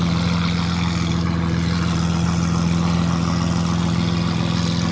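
Lamborghini Aventador's V12 engine idling steadily.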